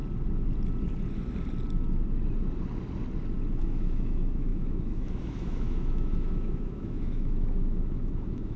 Quillebeuf-sur-Seine, France - Boat on the Seine river
A big boat transporting gas is passing by on the Seine river.